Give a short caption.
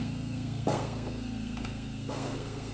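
Ironing handling sounds.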